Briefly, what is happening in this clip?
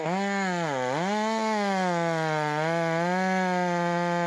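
Stihl 661 two-stroke chainsaw cutting into a large old-growth tree trunk, its engine pitch dipping under load and recovering again and again as the bar is worked through the felling cut.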